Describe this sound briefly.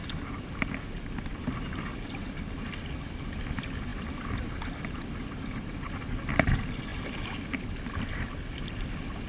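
Kayak paddling on a moving river: steady water noise along the hull, with now and then a louder splash of a paddle stroke.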